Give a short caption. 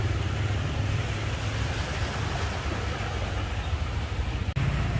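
Cars and motorcycles driving through shallow floodwater, tyres splashing and throwing up sprays of water over a steady rushing hiss.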